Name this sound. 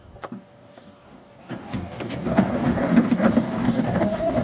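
toy roller coaster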